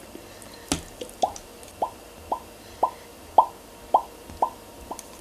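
Soft white slime squeezed and pressed by fingers, making a regular series of about nine short plops that rise in pitch, about two a second, starting about a second in.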